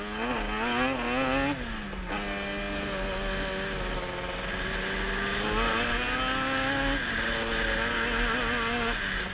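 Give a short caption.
Off-road vehicle engine running hard under throttle while riding over sand dunes, heard from the rider's helmet. Its pitch climbs and drops again several times as the throttle is opened and eased or gears are changed.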